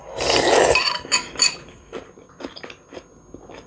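Spoon shovelling salad out of a ceramic bowl tipped to the mouth: a loud rushing scrape lasting under a second, then two sharp clinks of the spoon on the bowl, followed by soft chewing.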